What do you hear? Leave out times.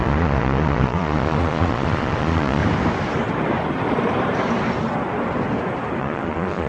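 Road traffic on a wide multi-lane city road: a steady rush of cars passing.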